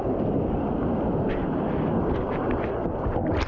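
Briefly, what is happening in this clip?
Whitewater rapids rushing and splashing over a kayak and paddle, right at the camera, with wind buffeting the microphone.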